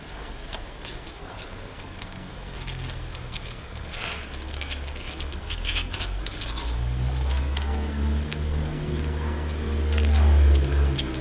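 Crepe paper rustling and crinkling in the hands as a paper leaf and strip are wrapped around a wire flower stem, with many small crackles. A low hum in the background grows louder in the second half.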